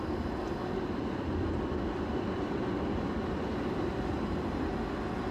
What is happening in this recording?
Soundscapes > Urban
Electric tram operating on metal rails. High-pitched rail friction and metallic wheel screech, combined with steady electric motor hum. Rhythmic clacking over rail joints, bell or warning tone faintly audible. Reflections of sound from surrounding buildings, creating a resonant urban atmosphere. Recorded on a city street with embedded tram tracks. Recorded on iPhone 15 in Tampere. Recorded on iPhone 15 outdoors at a tram stop on a busy urban street. Used for study project purposes.
tram, transportation, vehicle